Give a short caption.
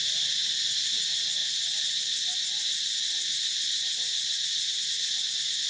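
Steady outdoor insect chorus: a continuous high-pitched drone that does not change in level.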